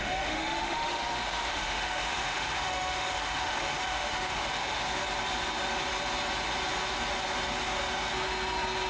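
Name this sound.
shop vacuum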